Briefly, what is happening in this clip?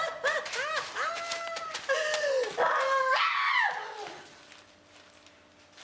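A performer's high-pitched wordless cries.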